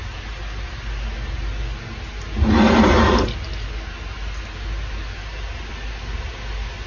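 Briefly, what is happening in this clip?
Blended green juice draining through a plastic sieve into a glass bowl.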